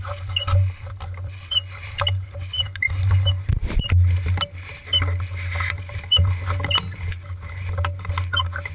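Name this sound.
footsteps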